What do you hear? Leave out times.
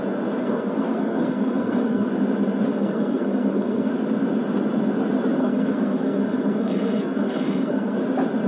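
Steady rumble of a moving train heard from inside the carriage, with scattered sharp clicks and knocks.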